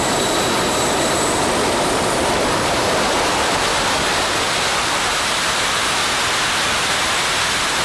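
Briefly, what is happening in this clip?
Small RC turbojet engine burning biodiesel, running at full throttle.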